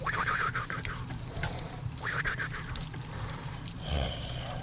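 A person slurping jjajangmyeon noodles, two long slurps about two seconds apart.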